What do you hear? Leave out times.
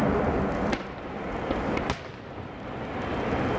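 Aerial firework shells of a professional display bursting.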